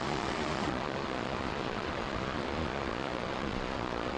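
Shallow mountain river running over a stony bed: a steady rush of flowing water with no breaks.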